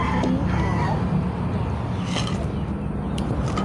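A rooster crowing in the first second, over a steady low hum. Later come a few light clicks of a spoon against a plate.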